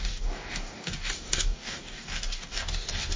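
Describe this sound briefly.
Light metallic scraping and clicking as a hand tap in a T-handle wrench is worked through the rusty threaded holes of a lathe chuck, cleaning up the threads. The steel tool also knocks and clicks as it is handled against the chuck. A steady low hum runs underneath.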